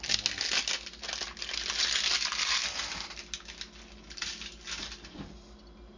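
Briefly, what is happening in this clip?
Packaging rustling and crinkling as parts are handled, with scattered small clicks and knocks, over a steady low hum.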